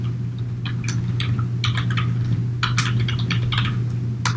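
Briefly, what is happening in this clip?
Computer keyboard typing in short bursts of rapid keystrokes with pauses between them, over a steady low hum.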